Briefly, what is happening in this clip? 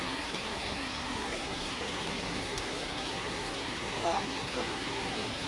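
Steady rushing of a flood-swollen river, with a few faint voices now and then.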